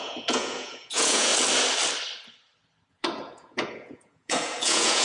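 Cordless impact wrench with a 10 mm socket loosening two fender bolts: a few short trigger bursts, then a longer run of about a second just after the start, two more short bursts, and another long run near the end.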